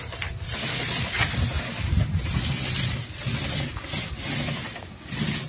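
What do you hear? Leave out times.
Paint roller on an extension pole rolling paint onto a wall: repeated rubbing swishes, one with each up-and-down stroke.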